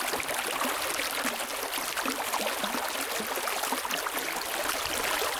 Sounds of rural area - river 1
| - Description - |
Water flowing down a small river
water, stream, flow, creek, river, brook, liquid, relaxing